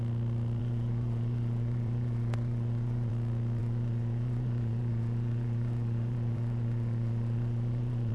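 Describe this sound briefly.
Steady electrical mains hum, low and unchanging with a few higher overtones, on an audio line that carries no programme sound.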